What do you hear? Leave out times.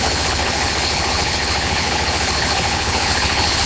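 Engine-driven sawmill circular saw bench running steadily as a plank is fed through the blade: a constant, even mechanical drone.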